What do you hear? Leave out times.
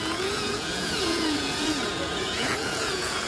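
Electric motor and gearbox of a soil-loaded RC toy truck whining as it drives.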